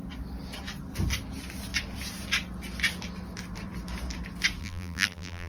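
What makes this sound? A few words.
dog claws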